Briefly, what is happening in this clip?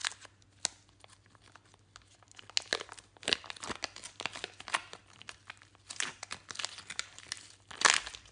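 A thin plastic zip-lock bag and plastic packaging crinkling in irregular bursts as hands handle them and pull glossy slime out of the bag.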